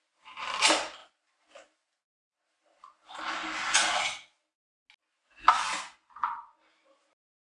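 Plastic vacuum accessory tools being handled in and slid out of their cardboard insert: three scraping, rustling sounds, each under a second long, with a few small ticks between them.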